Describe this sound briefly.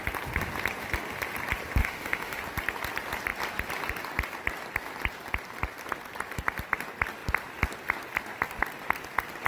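Audience applauding.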